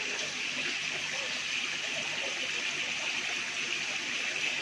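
Steady splashing rush of water pouring from the recirculation system's inflow pipe into a fish tank.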